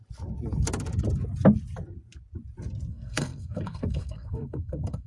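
Knocks and scrapes on a small boat's gunwale and hull as a longline is hauled in by hand, with a quick run of clicks about a second in and the loudest knock just after, over a steady low rumble.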